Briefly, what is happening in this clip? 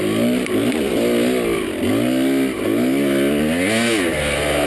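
Yamaha dirt bike engine being ridden on a trail, its note rising and falling constantly as the throttle is worked on and off.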